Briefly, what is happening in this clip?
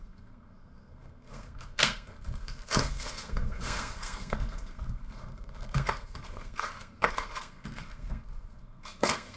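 Trading-card pack wrapper being torn open and crinkled, in irregular rustling bursts with sharp crackles.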